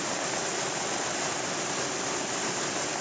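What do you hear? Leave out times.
Boeing B-17 bomber's Wright Cyclone nine-cylinder radial engines idling steadily after startup, propellers turning, with no change in pitch or level.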